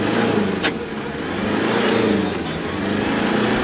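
A pickup truck's engine revs as the truck drives through a muddy rut, its pitch rising and falling.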